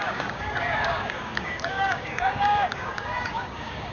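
Several voices shouting and calling out at once across an outdoor soccer field, players and sideline onlookers yelling during play, with no clear words.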